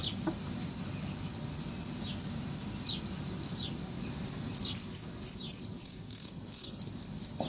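Male fighting crickets chirping: short, high, sharp chirps, sparse at first, then a fast, loud run of several chirps a second from about halfway through until just before the end.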